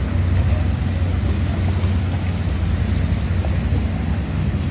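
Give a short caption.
Motorboat engines running on a lake, with wind buffeting the microphone over choppy water.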